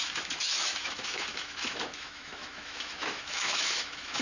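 Christmas wrapping paper being torn and crumpled in several short rustling bursts, the longest about three and a half seconds in.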